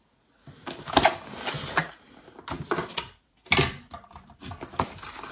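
A white cardboard product box being handled and opened by hand: cardboard scraping and rubbing, with a few light knocks, starting about half a second in.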